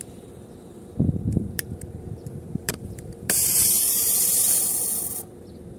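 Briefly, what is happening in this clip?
Brazing torch flame running steadily as it heats the copper refrigerant pipe joints to unsolder an old air-conditioner compressor.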